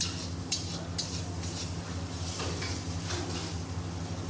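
Spoon stirring and scraping a thick spice masala frying in oil in a steel kadai, with three sharp clinks of the spoon on the pan in the first second or so and a soft sizzle. A steady low hum runs underneath.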